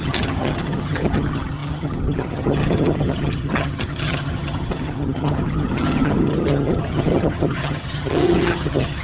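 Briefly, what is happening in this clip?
Wind blowing across the microphone and sea water washing against a small wooden fishing boat at sea, over a low steady rumble, with scattered knocks.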